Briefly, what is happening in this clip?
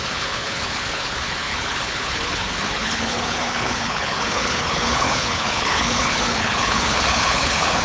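Double-decker bus engine and road traffic: a bus drives through.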